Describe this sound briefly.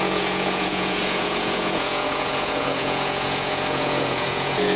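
Jigsaw cutting through a sheet of plywood, motor and blade running steadily.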